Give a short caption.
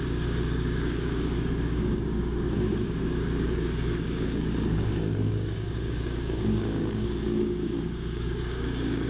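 Drain-jetting machine's engine running steadily.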